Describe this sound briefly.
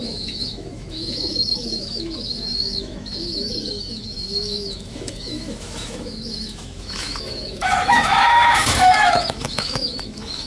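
Pigeons cooing in a low, wavering murmur.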